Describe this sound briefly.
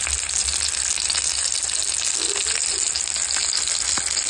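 Whole pompano fish frying in hot oil in a pan, with a steady sizzle and fine crackling throughout.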